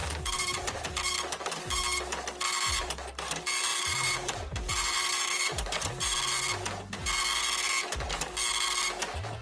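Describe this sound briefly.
Dot-matrix printer printing text and ASCII art line by line.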